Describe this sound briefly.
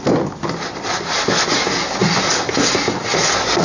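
A clothes iron is pushed and slid over thin wood veneer strips on a board, softening the veneer with heat so it will bend.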